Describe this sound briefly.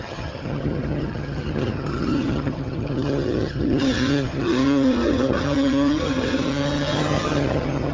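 1991 Yamaha WR250 two-stroke dirt bike engine heard from on board the bike, revving up and down again and again as the throttle is worked.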